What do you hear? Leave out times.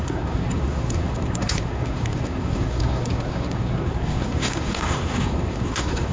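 Small dry twigs snapping by hand.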